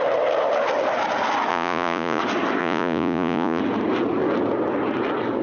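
Hawker Hunter jet flying past in a banking turn: a loud jet rush with a crackling edge, its pitch falling slowly as the aircraft pulls away.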